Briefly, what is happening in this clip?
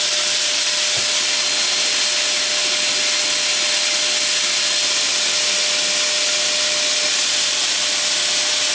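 Dirt Devil Power Reach multi-cyclonic bagless canister vacuum running steadily, its floor nozzle worked over carpet.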